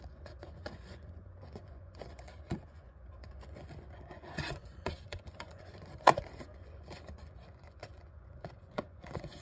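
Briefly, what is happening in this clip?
Cardboard trading-card hobby box being handled and folded into its display: scattered clicks, scrapes and rubs of the card stock.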